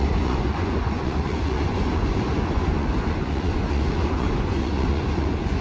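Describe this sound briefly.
New York City subway L train running on the track.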